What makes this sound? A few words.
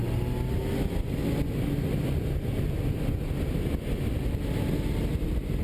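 motorcycle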